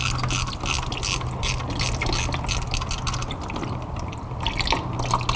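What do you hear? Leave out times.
Engine coolant dripping and trickling from a motorcycle's water pump drain bolt into a drain pan as the bolt is worked loose, in quick, irregular drips with a few small clicks.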